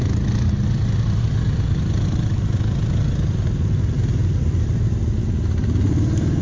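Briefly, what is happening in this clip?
Quad (ATV) engines running while riding over rough sandy terrain, the revs rising and falling with the throttle.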